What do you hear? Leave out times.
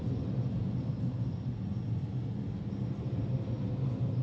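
Freight train of tank wagons behind a PKP ET22 electric locomotive rolling past.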